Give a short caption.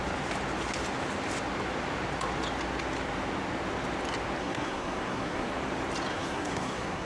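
Scattered sharp clicks and taps of ink-tube connectors being handled at a UV flatbed printer's printhead.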